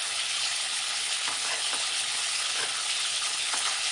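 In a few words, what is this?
frying food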